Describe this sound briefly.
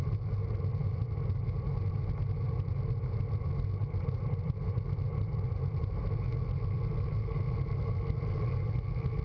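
Steady wind rumble on the microphone of a handlebar-mounted camera, with road-bike tyre and road noise, as the bike rides along at speed.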